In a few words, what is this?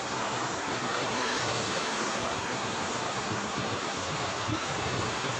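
ocean waves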